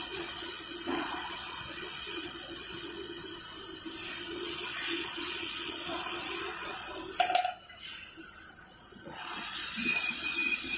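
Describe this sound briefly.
Laser cutting machine at work, a steady rushing hiss over a low hum as the head cuts acrylic sheet.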